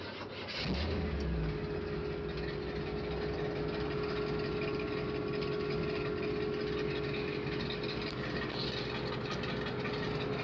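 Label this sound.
truck engine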